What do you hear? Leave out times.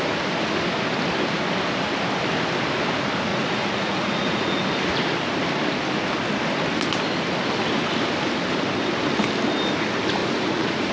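River water rushing steadily over rocks, the river running high after recent rain.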